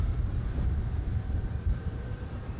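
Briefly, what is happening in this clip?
Bass boat running at speed on its outboard motor.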